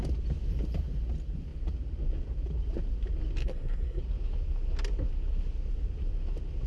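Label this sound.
vehicle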